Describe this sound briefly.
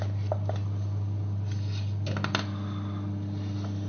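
Pages of a glossy printed book being handled and turned, giving soft paper rustles and small clicks a few times over a steady low hum.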